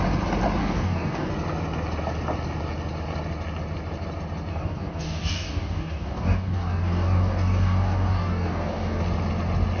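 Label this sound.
truck engine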